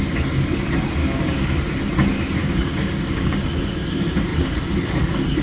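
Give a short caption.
A steady low rumble with a few faint, short clicks scattered through it.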